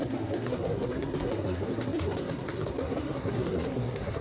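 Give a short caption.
Small open-air tourist train running along its track, heard from on board: a steady rumble and rattle of wheels on rails.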